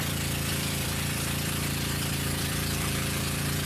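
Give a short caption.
Outrigger boat's inboard engine running at a steady cruise, a loud, even drone with no change in speed.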